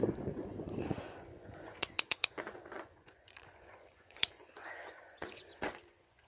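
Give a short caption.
Bicycle ride recorded on a handheld camera.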